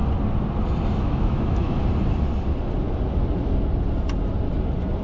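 Steady road and engine noise heard inside a moving car's cabin on a highway, with a single click about four seconds in.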